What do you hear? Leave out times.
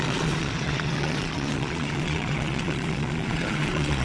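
Steady motor hum made of several held tones that waver slightly, running evenly throughout, over a soft hiss.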